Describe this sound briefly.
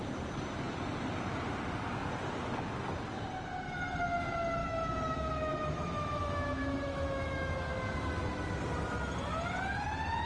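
A fire engine's mechanical Q-type siren winds up and coasts down in long slow falls of pitch.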